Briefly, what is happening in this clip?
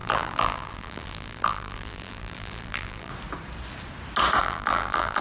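Plastic fork mashing avocado in a bowl.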